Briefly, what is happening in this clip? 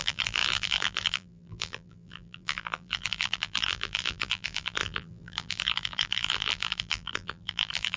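Steady, fast typing on a mechanical keyboard fitted with Cherry MX Black Clear-top (Nixie) linear switches: a rapid stream of keystrokes bottoming out, in runs broken several times by short pauses.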